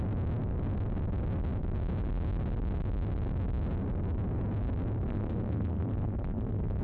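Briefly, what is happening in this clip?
Loud, steady rumble of wind and road vibration on the microphone of a camera riding on a mountain bike over a gravel dirt road, overloading the recording.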